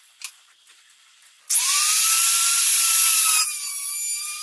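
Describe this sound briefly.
A few faint clicks of a utility knife scoring wood.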